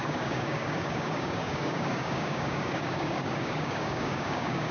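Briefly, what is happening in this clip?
Tanew river rushing over low rock-ledge rapids and small cascades: a steady, even rush of water.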